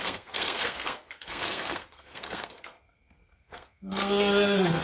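Thin plastic bag crinkling and rustling as it is handled and pulled open, for about three seconds, then stopping.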